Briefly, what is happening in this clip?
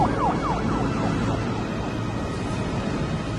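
Police car siren in yelp mode.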